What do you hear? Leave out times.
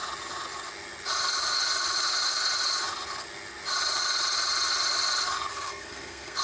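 Metal lathe turning a Stuart S50 cylinder cover casting.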